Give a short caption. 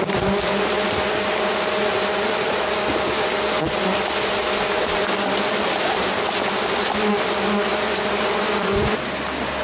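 Wasps buzzing steadily around their nest, with a few sharp knocks and taps.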